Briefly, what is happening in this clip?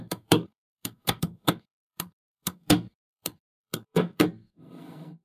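Small magnetic balls clicking and snapping together as strips and blocks of them are pressed onto a wall of balls: a fast, irregular run of sharp clicks, broken by short stretches of rattling as the balls shift and rub against each other.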